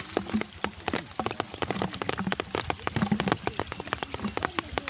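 A quick, irregular patter of small water splashes and drips, like rain.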